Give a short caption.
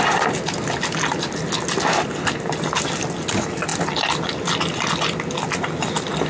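A dog eating a wet mash of chicken, brown rice, egg and vegetables from a plastic bowl: continuous wet chewing and smacking, broken by irregular short sharp clicks.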